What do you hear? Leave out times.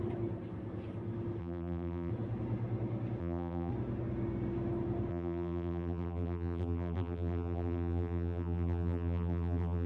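Cabin drive noise of a Mercedes-Benz Citaro C2 K city bus with a ZF EcoLife automatic gearbox.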